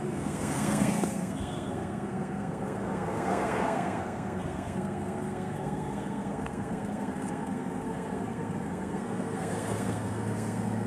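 Steady engine hum and road noise from riding through city traffic in an auto-rickshaw, with two louder swells of passing traffic, about a second and three and a half seconds in.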